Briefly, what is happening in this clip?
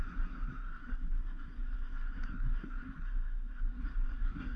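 Steady rush of wind buffeting the camera's microphone, with a low rumble that rises and falls, together with skis sliding over packed snow during a continuous downhill run.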